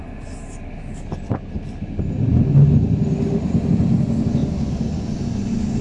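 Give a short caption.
Heard from inside the cabin of a 2019 MAN 18.310 city bus running on compressed natural gas, with a Voith automatic gearbox.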